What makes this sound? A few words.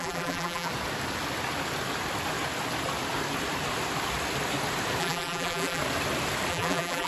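creek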